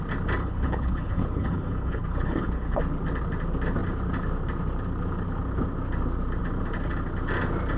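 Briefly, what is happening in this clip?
Off-road 4x4's engine running steadily at low speed as it crawls over a loose rocky track, with scattered knocks and rattles from the vehicle jolting over the rocks.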